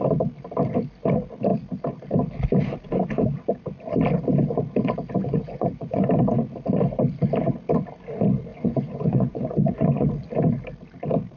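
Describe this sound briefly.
Kayak paddling on choppy water: the paddle blades dipping and the water splashing and slapping against the plastic hull of a sit-on-top kayak, in a steady run of short, irregular splashes and knocks.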